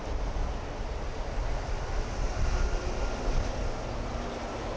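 Union Pacific local freight train rolling slowly away down the track: a steady, uneven low rumble and hiss from its cars.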